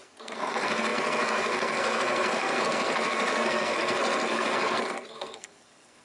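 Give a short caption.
Singer electric sewing machine stitching binding onto a quilt.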